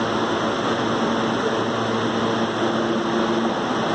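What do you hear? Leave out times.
New York City subway train standing at the platform, its motors and air-conditioning running in a loud, steady hum with a few held tones.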